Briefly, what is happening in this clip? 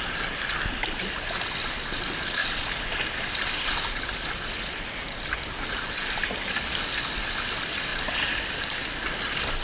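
Choppy sea water splashing and washing against a sit-on-top kayak as it is paddled along: a steady wash with occasional louder splashes.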